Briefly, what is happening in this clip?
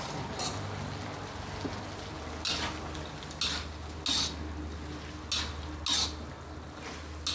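Chicken giblets and long beans sizzling in a wok while a metal wok spatula scrapes and clanks against the pan.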